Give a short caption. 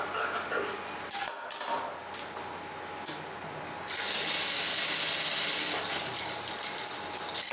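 Cloth handled at a sewing machine, with a run of quick clicks and rustles.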